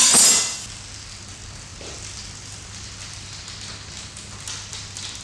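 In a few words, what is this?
noise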